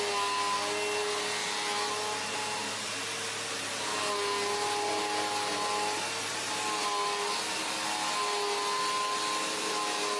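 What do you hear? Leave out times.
Upright bagless vacuum cleaner running steadily on a hardwood floor: a continuous rushing motor noise with a steady whine whose pitch and strength waver a little as it is pushed back and forth.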